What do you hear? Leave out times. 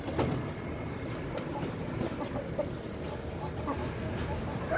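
Caged rooster crowing.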